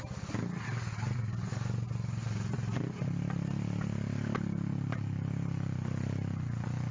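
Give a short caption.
Small motorcycle engine running steadily as the bike rides along, heard from on the bike.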